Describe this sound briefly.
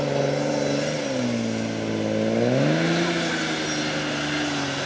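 Off-road 4x4 engine labouring through deep mud and water, revving up and down under load.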